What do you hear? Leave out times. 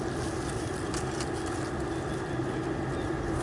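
A steady low mechanical hum holding a constant pitch, like a motor running at a distance. Faint scattered ticks run over it.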